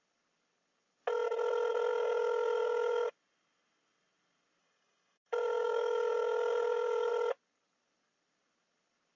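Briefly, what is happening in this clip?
Telephone ringing tone as heard by the caller.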